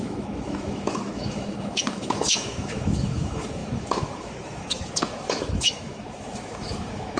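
Tennis rally on a hard court: sharp pops of racquets striking the ball and the ball bouncing, several over a few seconds, the loudest about two and a half seconds in.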